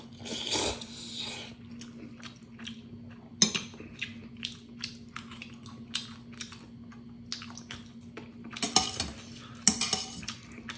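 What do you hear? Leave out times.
Neoguri instant ramen noodles being slurped and chewed.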